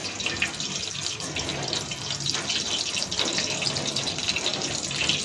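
Mustard seeds popping in hot oil in an aluminium pot: a steady crackle of many small, quick pops.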